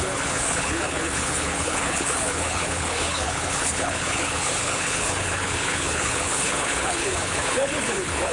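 Nissan 350Z's V6 engine idling steadily as the car creeps forward at walking pace, with indistinct crowd chatter over it.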